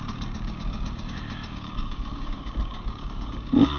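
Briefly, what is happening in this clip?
Motocross bike engine idling at the starting gate, blipped with about eight short throttle revs that climb and fall back.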